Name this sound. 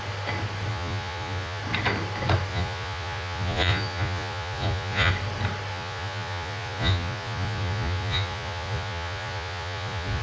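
gearbox parts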